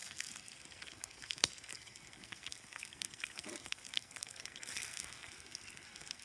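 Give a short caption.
Pot of water with chips part-boiling over an open wood fire, bubbling steadily, with scattered sharp pops and crackles throughout.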